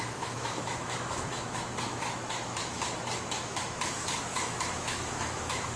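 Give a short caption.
Footsteps on concrete.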